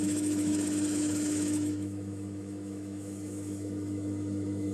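JUKI industrial sewing machine stitching lace trim onto fabric in a fast run for about two seconds, then slowing and quieter, over a steady low hum.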